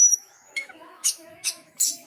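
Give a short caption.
Male Asian glossy starling calling: sharp high chirps and clicks.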